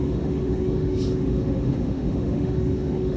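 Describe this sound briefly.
Jet airliner cabin noise: the engines and rushing air make a steady, even noise inside the cabin, with a constant hum running underneath.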